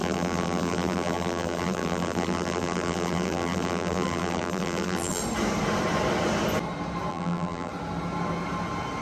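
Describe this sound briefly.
Steady running noise of heavy machine-shop equipment, a continuous grinding rumble with a low hum.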